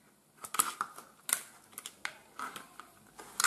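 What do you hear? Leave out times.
Thin insulated copper wire being handled and rustled against a plastic switch board, with several sharp clicks as wire cutters snip a length of red wire.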